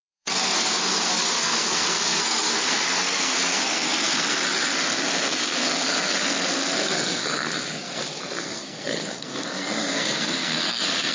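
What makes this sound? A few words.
motorcycle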